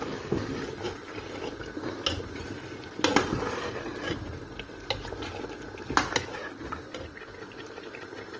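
Metal spatula stirring chicken and potato curry in a metal pot, knocking and scraping against the pot with several sharp clinks, the loudest about two and a half seconds in and about five and a half seconds in, over a low sizzle of the curry frying.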